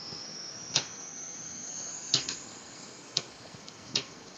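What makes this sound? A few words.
clicks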